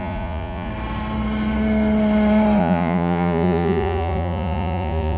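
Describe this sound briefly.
Model airplane engine, an MDS 10 cc two-stroke converted from nitro to petrol, buzzing on an RC delta wing as it flies circuits. Its pitch sweeps down and back up and its loudness swells and fades with each pass. The owner says it would not reach full revs on this flight. A steady lower hum sits underneath.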